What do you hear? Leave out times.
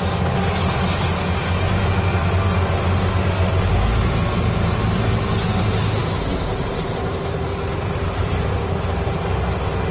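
Case IH sugarcane harvester's diesel engine running steadily as it works through cane.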